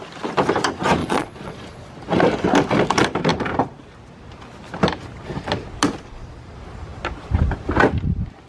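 A plastic radiator fan shroud being wrestled out of a car's engine bay: irregular clattering knocks and scrapes of plastic against metal, with a louder knock near the end.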